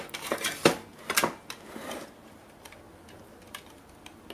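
Small clicks and knocks from a desktop computer power supply being handled for disassembly, clustered in the first two seconds, then only a few faint ticks.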